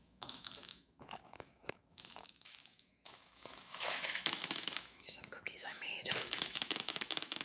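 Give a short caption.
Long fingernails tapping and scratching on Christmas decorations: small ornaments, artificial pine branches and a glittery white tree skirt.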